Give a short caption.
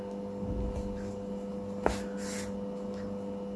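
Steady low electrical hum.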